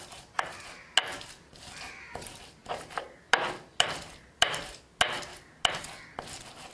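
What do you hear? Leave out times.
Garlic, ginger and chilli being crushed and ground into a paste with a hand stone on a flat stone slab.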